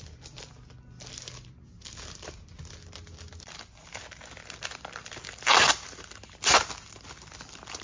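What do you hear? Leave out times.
Clear plastic packaging crinkling and rustling as it is handled and pulled open.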